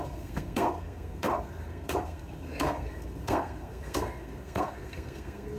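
Large knife chopping a snapper on a wooden log chopping block: about nine sharp, even chops, one roughly every two-thirds of a second.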